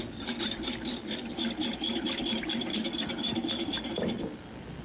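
Whisk beating a mustard and orange juice vinaigrette in a bowl: a faint, quick run of even scraping strokes, with a single knock about four seconds in, after which the whisking stops.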